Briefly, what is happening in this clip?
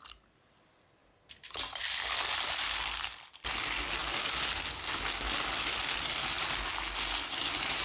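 Cockles being stirred with a ladle in a steel pot of hot water: shells clattering and scraping against the pot with water sloshing. The stirring comes in three long loud stretches.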